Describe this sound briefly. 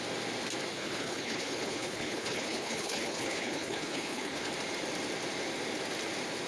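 Steady rumble and hum inside a jet airliner's cabin as it taxis on the ground with its engines at idle, with a few faint clicks along the way.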